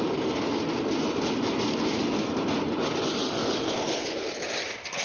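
Empty flatbed cart pushed across asphalt, its hard wheels rolling and rattling in a loud, steady rumble that cuts off suddenly at the end.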